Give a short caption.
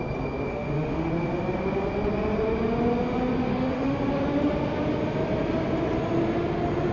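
Metro train pulling out of the platform, its traction motors whining in a rising pitch as it accelerates over a steady rail rumble.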